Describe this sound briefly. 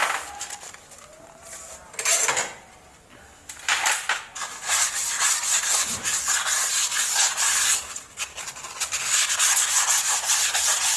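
Rubbing and scrubbing inside a motorcycle wheel's drum-brake hub to clean out brake dust, which causes the squeal.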